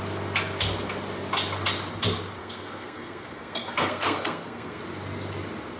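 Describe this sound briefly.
A series of sharp clicks and metal knocks: a handheld gas lighter clicked to light a stove burner, and a metal pot clattering down onto the burner grate, over a steady low hum.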